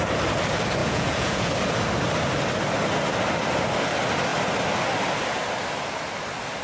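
Pacific Ocean surf: a wave breaking and its foam rushing up the beach, the wash fading over the last few seconds.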